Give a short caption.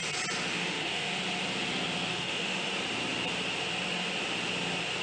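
Table-mounted circular saw running steadily, cutting the cheeks of a tenon in a small upright board in light passes.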